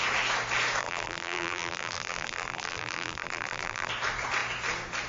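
A church congregation clapping their hands in a round of praise, a dense patter of claps that gradually dies away.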